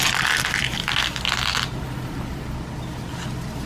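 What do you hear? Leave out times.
A plastic blister pack holding a tin of airgun pellets being handled.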